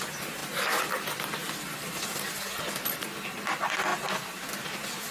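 Handling noise of a handbag: rustling and light metallic clicks from its zipper and strap clasps, in short bursts about half a second in and again around three and a half seconds in, over a steady low hum.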